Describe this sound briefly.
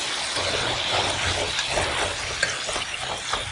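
Cornflour-coated potato fries sizzling in hot oil in a wok during their first, low-flame shallow fry. A steady hiss.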